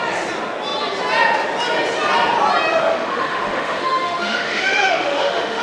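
Indistinct voices from the ringside crowd and corners, shouting and talking and echoing in a large hall during the boxing bout.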